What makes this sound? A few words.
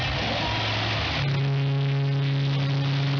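truck engine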